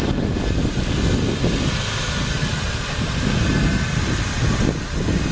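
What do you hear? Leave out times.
Nissan Safari 4WD's engine running steadily under load as the vehicle, bogged in mud, claws slowly forward through the mud hole.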